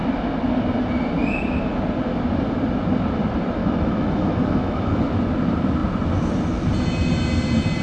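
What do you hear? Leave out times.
Electric passenger train in a station.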